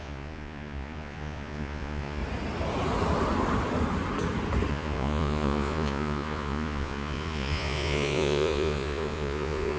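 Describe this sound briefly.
City street traffic.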